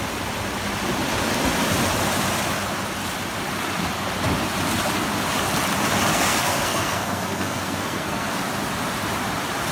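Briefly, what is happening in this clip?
Sea surf breaking and washing over dark rocks and a boulder shore.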